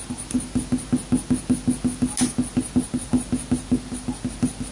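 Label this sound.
coloured pencil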